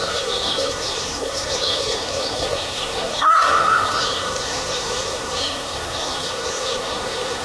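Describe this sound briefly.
Small birds chirping throughout.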